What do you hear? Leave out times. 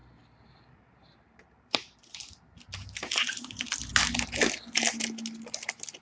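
Wrapper of an Upper Deck hockey card pack being torn open and crinkled.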